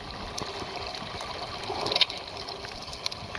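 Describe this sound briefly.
Underwater audio from a camera held beneath the sea surface: a steady, muffled rush and gurgle of moving water, with many scattered clicks and pops.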